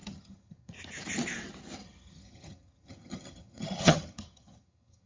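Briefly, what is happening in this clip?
Box cutter slicing through packing tape on a cardboard box.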